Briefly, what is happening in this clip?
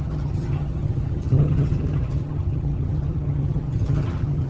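Moving bus heard from inside the cabin: steady engine and road rumble.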